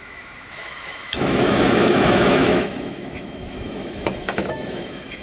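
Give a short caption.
Gas valve opened with a hiss of gas.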